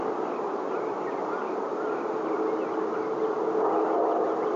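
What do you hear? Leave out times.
Steady droning hiss and low hum from an outdoor nest-camera microphone.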